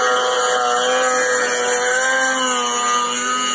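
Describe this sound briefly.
Snowmobile engine running at high revs as the sled skims across open water, its pitch holding steady.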